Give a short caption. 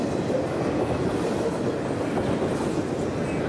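Double-stack intermodal freight cars rolling past, a steady rumble of steel wheels on rail with occasional clicks as the wheels cross rail joints.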